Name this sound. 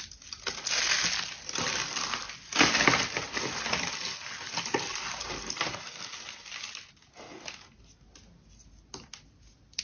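soap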